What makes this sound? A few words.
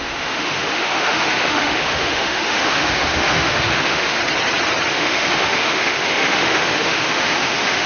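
rain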